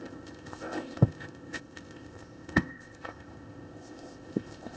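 Scattered clicks and knocks as an oxygen sensor wiring harness in its ribbed plastic loom is pulled out of brittle plastic retaining clips. The sharpest click, about halfway through, has a short ring.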